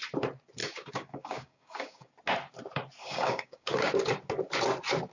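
Hands handling a trading-card hobby box: the lid lifted off and the inner boxes slid out and set down on a glass counter. A run of irregular scrapes and rustles, busier from about two and a half seconds in.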